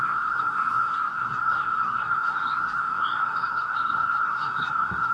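Mating chorus of 17-year periodical cicadas (Magicicada septendecim): many males calling together in one loud, steady, even drone. Scattered short bird chirps sound over it.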